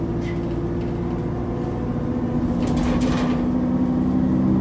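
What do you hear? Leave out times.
Interior of an Alexander Dennis Enviro400 double-decker bus on the move: a steady diesel engine and drivetrain drone.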